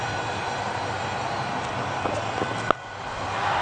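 A low steady hum of ground ambience, broken about three seconds in by a single sharp crack of a cricket bat striking the ball. The ball is a short delivery hit for six, taken off the top edge rather than the middle of the bat.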